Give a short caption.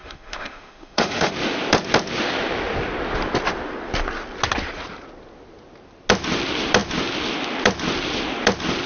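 A shot-timer start beep.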